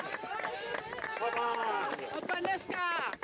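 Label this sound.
voices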